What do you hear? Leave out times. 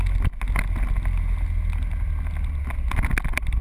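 Motorcycle engine running while riding, its low note shifting a few times as the revs change, with wind noise on the microphone.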